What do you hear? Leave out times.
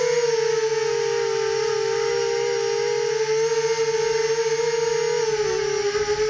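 Small quadcopter's electric motors and propellers whining at a steady pitch.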